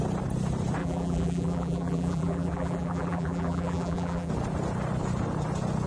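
Vehicle engine running at a steady speed while on the move, with a constant low hum and wind and road noise over it.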